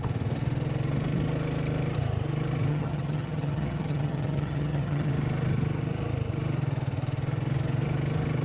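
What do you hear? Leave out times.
Suzuki Gixxer's single-cylinder engine running at low speed under a steady hiss while the motorcycle is ridden up a rough gravel trail.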